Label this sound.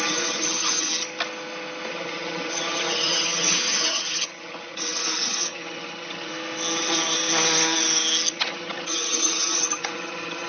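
hand tool on wood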